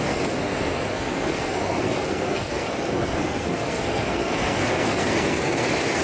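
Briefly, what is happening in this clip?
Ocean surf breaking and washing over rocks, with some wind on the microphone.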